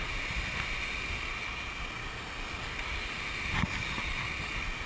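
Steady rush of a small waterfall, with wind rumbling on the microphone and one sharp click almost four seconds in.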